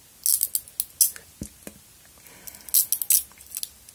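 Short, sharp crinkles of a thin plastic film and small clicks of metal tweezers as a replacement phone camera lens cover is worked free of its protective plastic backing. The sounds come in two clusters, one in the first second and a half and another about three seconds in.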